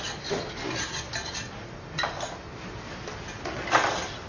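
Metal utensils clinking and scraping against stainless steel saucepans on a gas range, in a few short clatters with a sharper clank about four seconds in, over a steady background hiss.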